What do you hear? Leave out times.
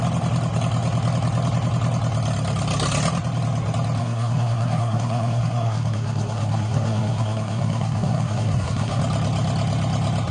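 Farmall C tractor's four-cylinder gasoline engine running steadily.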